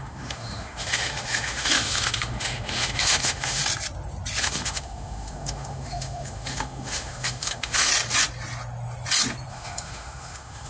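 Cardboard and charcoal handled and pushed down inside a metal barbecue grill: irregular rustling, scraping and crackling, with one sharp knock about nine and a half seconds in. A steady low hum runs underneath.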